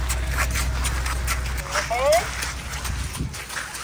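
A horse walking at a slow pace on a wet gravel path, its hooves making scattered soft clicks. A short rising call cuts in just after two seconds.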